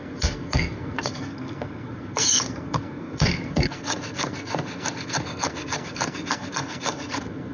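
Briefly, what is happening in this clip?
Kitchen knife chopping long green onions on a cutting board.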